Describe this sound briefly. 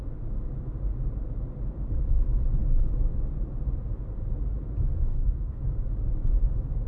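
A car driving along, with a steady low rumble of road and engine noise. Late on there is a single sharper, louder thump, like the car jolting over a bump.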